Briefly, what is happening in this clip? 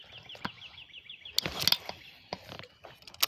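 Fishing rod and baitcasting reel handled in a kayak: scattered sharp clicks and knocks.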